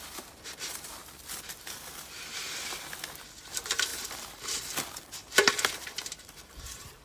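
Compost pouring out of a metal bucket onto the plastic bin-bag lining of a basket, soil sliding and dropping onto the plastic, with a few louder knocks near the end.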